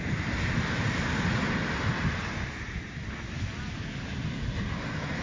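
Mediterranean sea waves breaking and washing up the sandy shore in a steady hiss, with wind buffeting the microphone in a low rumble. The sound cuts off suddenly just before the end.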